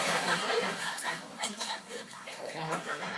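A classroom of students chattering over one another, with laughter about half a second in. The chatter grows quieter toward the end.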